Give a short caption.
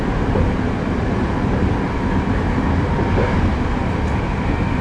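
Running noise inside a Hankyu 8000 series electric train (Toshiba GTO-VVVF) on the move: a steady rumble of wheels on rail with scattered clicks over rail joints.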